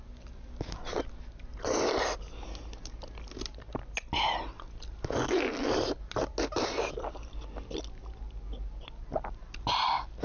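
Close-up eating sounds as a large soft braised chunk is bitten and chewed: wet mouth noises in several loud bursts of under a second each, spread through the clip, with small clicks between.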